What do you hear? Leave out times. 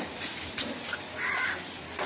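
Crows cawing repeatedly, about five harsh calls.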